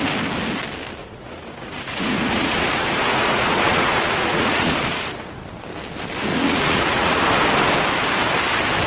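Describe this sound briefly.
Airflow rushing over the microphone of a camera mounted on a hang glider in flight.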